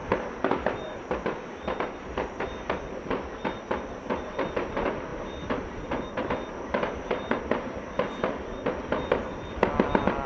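Fireworks display: a continuous run of bangs and pops, several a second, as rockets climb and burst into gold stars, with a quicker burst of louder bangs near the end.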